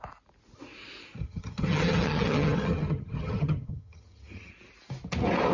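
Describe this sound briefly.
Fine crackling clicks as fingers press and break a pie's crisp pastry crust. After a cut come louder scraping and knocking as a wooden TV cabinet is opened.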